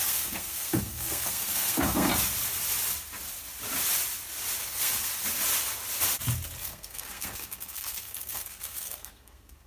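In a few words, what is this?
packaging, hoist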